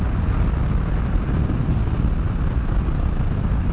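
Triumph Rocket 3's big three-cylinder engine cruising at highway speed, heard as a steady low rumble mixed with wind and road noise.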